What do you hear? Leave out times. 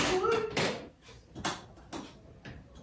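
A few knocks.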